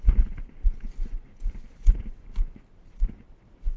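Footsteps over dry dirt and scrub, irregular thumps roughly twice a second with brush rustling between them.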